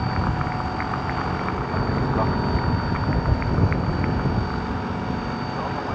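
Large electric-powered tandem-rotor scale model helicopter hovering low, its two rotors giving a steady, loud chop with a steady high whine over it.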